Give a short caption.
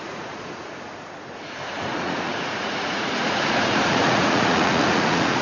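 Ocean surf breaking and washing onto a rocky shore.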